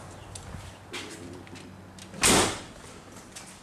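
LS V8 engine idling with a steady low hum, just started after sitting about eight months; the owner says it is running rich and needs a tune. A car door shuts once about two and a half seconds in.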